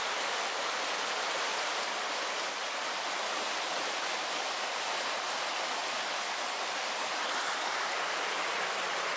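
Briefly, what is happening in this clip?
Steady, unbroken rush of water from a fast-flowing rocky stream.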